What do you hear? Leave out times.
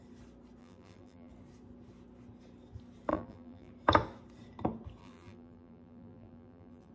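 Wooden rolling pin rolling pork-bun dough flat on a wooden cutting board, with irregular sharp wooden knocks as the pin strikes and is set against the board. A steady low hum runs underneath.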